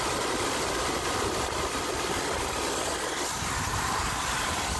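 Dometic Penguin II rooftop RV air conditioner running with its cover off: the fan and the compressor hum steadily. This shows the unit is working again on a new dual run capacitor.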